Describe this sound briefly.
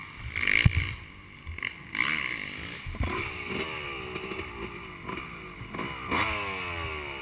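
Bumps and knocks of a helmet-mounted camera being handled, over a low rumble.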